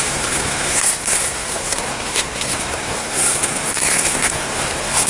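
Dry bamboo leaves and twigs rustling and crackling as a hand pulls at a clump of bamboo, in irregular crisp rustles that come and go.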